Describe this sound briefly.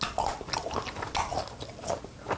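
A man chewing a mouthful of food, with irregular crunching and wet mouth clicks.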